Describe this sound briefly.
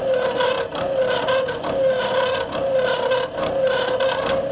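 Bridgeport milling machine taking a 5.1 mm deep cut with a 3/16-inch disc cutter into a 4140 steel blank: a steady ringing tone over a gritty cutting noise that rises and falls slightly as the cutter works.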